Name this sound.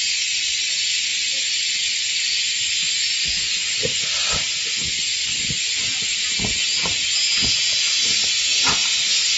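hiss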